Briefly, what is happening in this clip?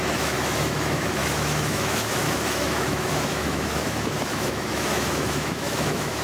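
Long-tail boat's engine running steadily under way, a loud even drone, mixed with water rushing past the hull and wind buffeting the microphone.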